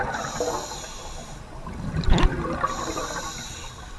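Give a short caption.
Scuba diver breathing through a regulator underwater: two long stretches of bubbling and hissing breath.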